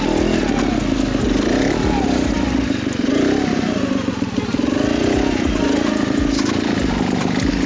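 Trials motorcycle engine being blipped and eased off as the bike is ridden slowly up over rocks, its note rising and falling over and over.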